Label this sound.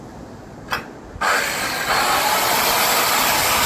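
circular saw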